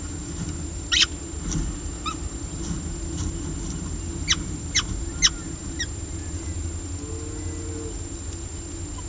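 Peregrine falcon chick giving short, faint begging peeps while being fed, about half a dozen scattered through, with a few sharp clicks among them, over a low steady hum.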